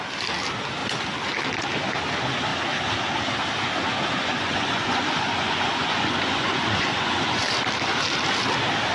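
Steady rush of a waterfall heard through the forest, slowly growing louder, with a few short sharp clicks about half a second in and again near the end.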